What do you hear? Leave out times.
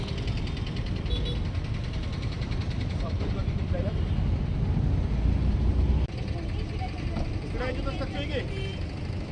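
Electric sugarcane juice machine (Mr. Real Cane) running with a steady low hum as a sugarcane stalk is fed in and crushed.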